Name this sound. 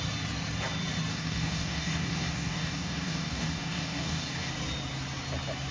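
truck engine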